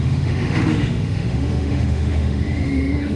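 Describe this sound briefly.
Mud-bog truck's engine running hard as it pushes through the mud pit.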